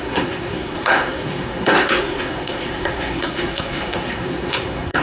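A metal spoon stirring thick masala paste in a stainless steel pan, knocking and scraping against the pan in irregular clicks, the loudest two about one and two seconds in.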